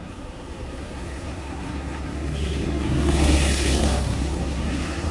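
Traffic on a highway: a motorcycle passes close by, its engine hum and tyre noise building to a peak a little over halfway through and then fading, with another vehicle approaching near the end.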